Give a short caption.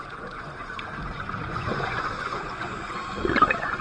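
Scuba regulator heard underwater.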